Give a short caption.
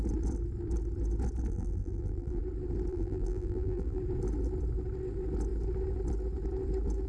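Wind noise on the microphone of a camera riding on a moving bicycle.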